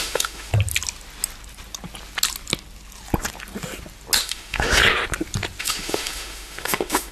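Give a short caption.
Close-miked mouth sounds: wet licking, lip smacks and many sharp, irregular clicks of the tongue and lips as a person licks whipped cream off the top of a milkshake cup and licks a straw.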